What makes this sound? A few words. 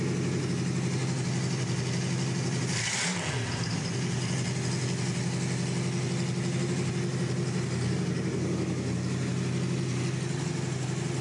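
car engine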